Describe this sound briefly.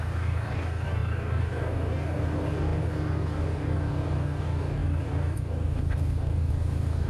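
2024 Toyota Land Cruiser's 2.4-litre turbo four-cylinder hybrid powertrain running at low speed in four-wheel-drive low range as the SUV crawls up a dirt trail, a steady low rumble growing louder as it approaches and passes close by.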